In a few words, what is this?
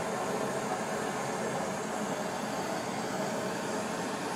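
gas torch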